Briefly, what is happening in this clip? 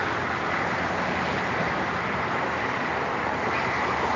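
Steady rush of road traffic passing on the bridge, mixed with wind.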